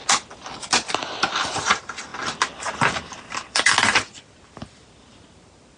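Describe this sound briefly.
Sticker sheets and paper being handled.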